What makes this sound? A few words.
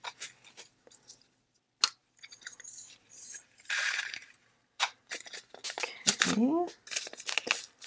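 plastic bag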